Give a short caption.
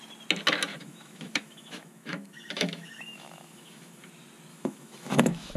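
An adjustable wrench clicking and scraping against a metal fitting on a radiator's plastic tank as the fitting is checked for tightness.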